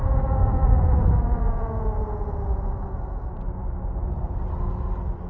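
Electric bike motor whining, its pitch gliding slowly down as the bike slows, over a steady low rumble of wind and tyres. The whine fades out about halfway through.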